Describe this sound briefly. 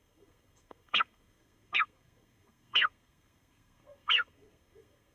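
Six short, sharp whistled calls, each sliding steeply down in pitch.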